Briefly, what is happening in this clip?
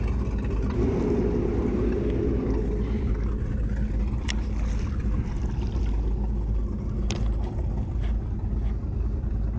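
A boat motor running with a steady low rumble.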